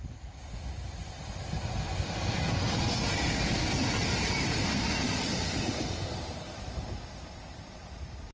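Freightliner Class 66 diesel-electric locomotive passing close by: its engine and wheels grow to a loud rumble about three to five seconds in, then fade as it moves away. The sound cuts off suddenly near the end.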